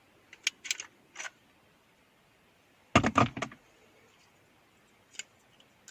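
Hard plastic clicking and rattling as a cup-shaped USB car air purifier and its plug adapter are handled. There are a few light clicks, then a louder cluster of knocks and rattles about three seconds in, then a few faint ticks.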